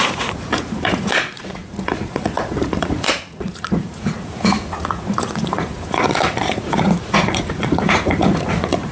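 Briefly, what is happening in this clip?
Siberian huskies gnawing on antler chews: teeth clicking, cracking and scraping on the hard antler at an irregular pace, with some sharper cracks.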